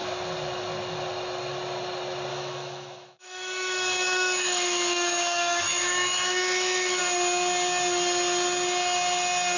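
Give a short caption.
DeWalt plunge router running at speed while routing a mortise in wood, a high steady whine with overtones.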